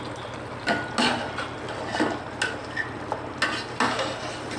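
A slotted steel spoon stirs chunks of beef in a large stainless-steel pot, scraping and clanking against the metal in a run of strokes from about one to four seconds in. The meat and oil sizzle steadily underneath.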